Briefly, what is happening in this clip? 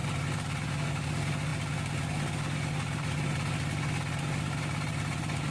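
Band sawmill machinery running steadily with a low, engine-like hum.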